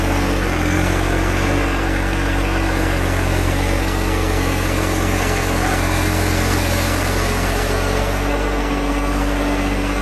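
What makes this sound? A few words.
tractor engine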